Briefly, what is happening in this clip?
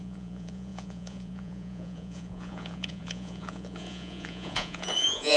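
Steady low electrical hum.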